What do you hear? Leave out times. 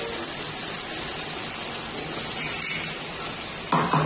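Mustard paste sizzling in hot oil in a black kadai, with a steady high hiss. A steel spatula scrapes and clicks against the pan now and then as the paste is stirred and turned.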